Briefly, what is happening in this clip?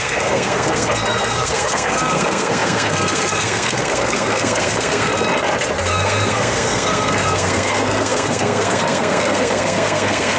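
Large Caterpillar crawler bulldozer running.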